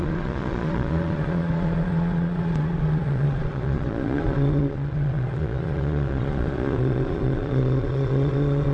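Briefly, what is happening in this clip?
Mini John Cooper Works R56's 1.6-litre turbocharged four-cylinder, heard from inside the cabin, pulling hard at track speed.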